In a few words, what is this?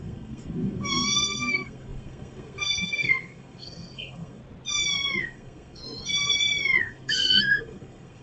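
kitten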